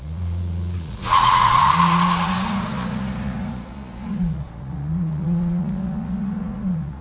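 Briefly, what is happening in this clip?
Volkswagen Golf 1.5 eTSI's four-cylinder turbo petrol engine accelerating flat out from a standstill with traction control off. The revs climb through three gears.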